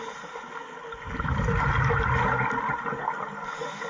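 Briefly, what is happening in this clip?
Scuba diver breathing through a regulator, heard underwater.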